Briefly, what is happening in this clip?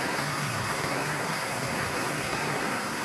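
Commercial popcorn production line machinery running: a steady mechanical noise of motors, fans and a conveyor.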